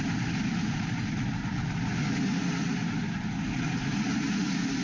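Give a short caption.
Bamboo train (norry) running along the rails: a steady, loud engine drone mixed with the rattle of the platform and wheels on the track.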